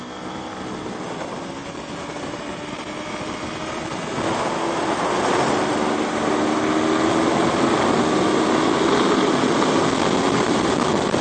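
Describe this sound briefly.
Aprilia Tuono V4 motorcycle's V4 engine pulling hard with rising pitch, under a heavy rush of wind noise at speed.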